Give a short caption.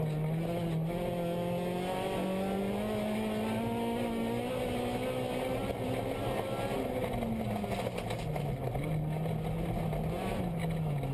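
Honda Civic rally car's B20 four-cylinder engine heard from inside the cabin, driven hard through a stage.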